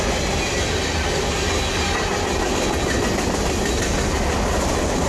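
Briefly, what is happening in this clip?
Freight train cars rolling past at close range, the wheels on the rails giving a steady, continuous noise with a strong low rumble.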